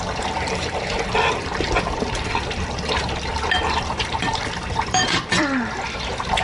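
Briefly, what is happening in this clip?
Steady trickle of a backyard water fountain.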